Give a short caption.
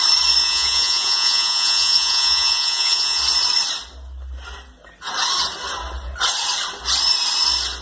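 Electric motor and drivetrain of a radio-controlled model semi-tractor whining steadily at a high pitch as it drifts on a wooden floor.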